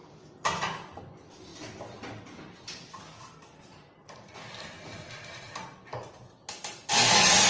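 A few light knocks and taps as a strip of porcelain tile is set against the rail of a Montolit Masterpiuma manual tile cutter. Near the end the cutter's scoring wheel starts scraping along the porcelain, a sudden loud, steady rasp.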